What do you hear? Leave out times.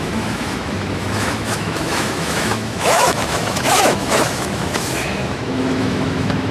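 Rain gear rustling and zippers being pulled as rain pants, a rain jacket and a backpack are put on, with a few sharp clicks along the way.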